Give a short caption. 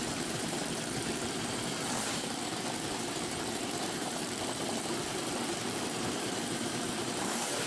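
Four Saito 62 four-stroke glow engines on a large-scale B-17 model running together at a steady speed.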